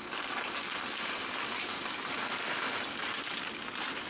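Steady crackling hiss from hot broth in an enamelled cast-iron pot, with small clicks as dry lentils are stirred in with a wooden spoon.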